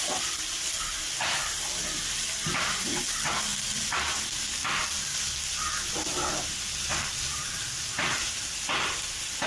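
Wooden spatula stirring shredded chicken and onion masala in a nonstick frying pan: repeated short scrapes and taps against the pan over a steady sizzle, coming faster in the second half.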